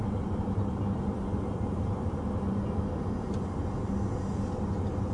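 Steady road and tyre noise heard from inside the cabin of a Tesla Model S cruising at highway speed. It is an even low rumble with no engine note, since the car is electric.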